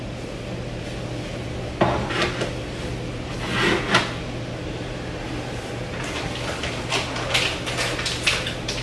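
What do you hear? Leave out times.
Scattered knocks and clinks of dishes and a bowl being handled at a kitchen sink.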